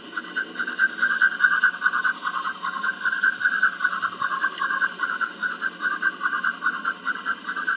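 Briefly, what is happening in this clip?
Bachmann 4-6-0 model steam locomotive's SoundTraxx DCC sound decoder playing rapid, even steam chuffing through the model's small onboard speaker as it runs along the track.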